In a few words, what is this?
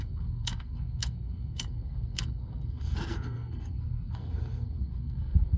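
clicks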